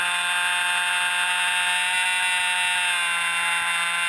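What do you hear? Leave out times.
Jett .90 two-stroke glow engine and propeller of an RC airplane running at high throttle in flight, heard close up from a camera mounted under the plane: a loud, steady whine.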